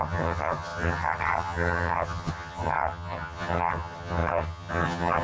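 Feral boar squealing in a series of short cries while pig dogs hold it, mixed with dog barking.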